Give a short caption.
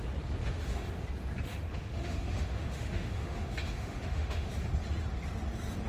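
A train's cars rolling past: a steady low rumble with faint clicking of the wheels.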